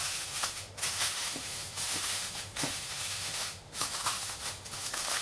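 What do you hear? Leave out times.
Aluminium foil crinkling and crackling in irregular bursts as it is folded and pressed down over a baking dish.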